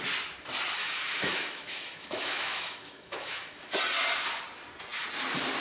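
Grout being worked by hand across ceramic floor tiles: a series of irregular scraping, rubbing strokes as the tool is dragged over the tile and joints, the loudest about three and a half seconds in and again near the end.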